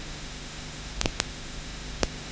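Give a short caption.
Sharp clicks and pops at irregular intervals, sometimes in quick clusters, over a faint steady hiss. This is the crackle of a noisy old recording, with no other sound in it.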